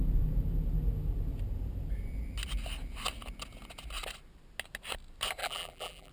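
Low road and engine rumble inside a Honda CR-Z's cabin, fading as the car slows almost to a stop behind a truck. From about two and a half seconds in come irregular sharp clicks and scrapes, with a short cut to silence just before the end.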